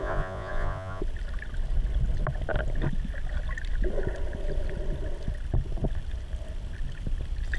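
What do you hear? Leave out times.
Muffled water sloshing and gurgling heard by a camera held underwater while snorkeling, a steady low rumble with a few soft knocks.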